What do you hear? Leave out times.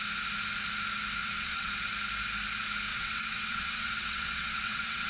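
Cabin noise of a Diamond DA40 NG light aircraft: its Austro AE300 turbo-diesel engine and propeller running in a steady, unchanging drone, heard from inside the cockpit.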